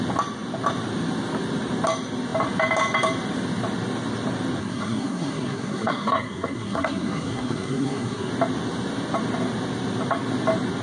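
A steel camshaft being slid into a 7.3 Power Stroke diesel block, its lobes and journals clinking and ringing against the cam bearings and block bores at irregular moments as it is wiggled past each bearing.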